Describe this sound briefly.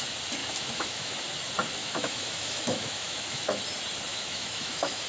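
Scattered light clicks and knocks as a box and a rubber tie-down cord are handled on a motorbike's rear rack, over a steady faint high buzz of insects.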